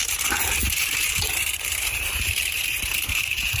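Beyblade spinning tops, just launched with ripcords, spinning on concrete: a faint, steady high whirr, with a few light ticks and a low rumble underneath.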